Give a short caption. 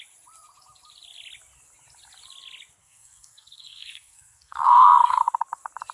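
Zebra dove cooing.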